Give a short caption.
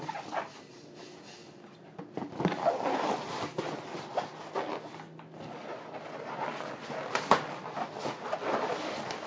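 Inflated 6-inch latex balloons being twisted and pressed together by hand.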